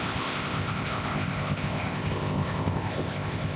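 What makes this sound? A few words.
wind noise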